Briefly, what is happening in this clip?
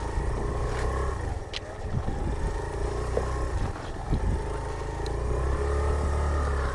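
Suzuki Van Van 125's single-cylinder four-stroke engine running at low speed, its note rising and falling with small throttle changes as the bike picks its way along a deep rut. There are a few light knocks.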